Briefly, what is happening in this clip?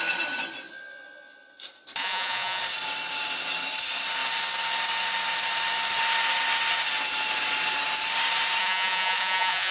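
Circular saw mounted under a homemade table saw, running with a steady whine as a crosscut sled carries a veneered chipboard panel through the blade.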